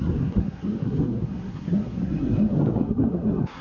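Wind blowing on the microphone: a low, irregular noise that cuts off suddenly near the end.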